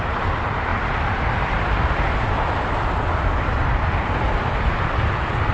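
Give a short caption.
Steady freeway traffic heard close up: tyre and engine noise of vehicles passing at speed, swelling and easing as they go by, over a low engine hum.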